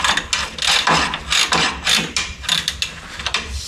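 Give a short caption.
Hand socket ratchet clicking in short quick bursts as connecting rod cap bolts are run down snug.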